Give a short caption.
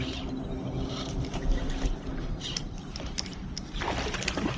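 Wind rumble on the microphone over rippling river water.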